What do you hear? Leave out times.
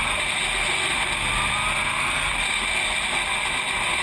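Race car engine at racing speed on a dirt oval, heard loud from inside the cockpit. Its pitch rises and falls again and again as the car goes through the turns and down the straights, over a steady rush of noise.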